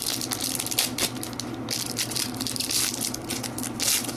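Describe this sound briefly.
Foil wrapper of a hockey card pack being crinkled and torn open by hand.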